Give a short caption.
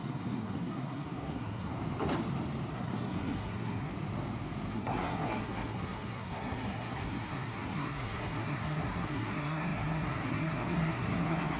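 Trucks and motorcycles driving off a ferry: diesel engines rumbling steadily, one truck passing close.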